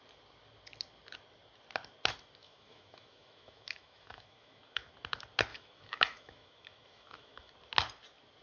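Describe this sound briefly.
Close-up crunching and chewing of a dry, powdery lump of slate-pencil paste being bitten off and chewed.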